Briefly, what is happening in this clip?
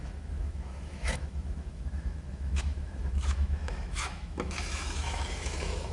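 Metal putty knife scraping across a concrete floor, pressing patching compound into a crack and striking it off flat. Soft drawn-out scrapes with a handful of short, sharp scrapes or taps of the blade at irregular intervals.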